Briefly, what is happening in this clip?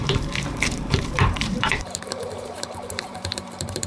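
Wooden spoon stirring crab sticks, chopped green onion and mayonnaise in a glass bowl: wet mixing with many sharp clicks of the spoon against the glass.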